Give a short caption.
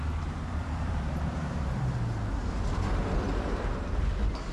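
Street traffic: cars passing on the road one after another.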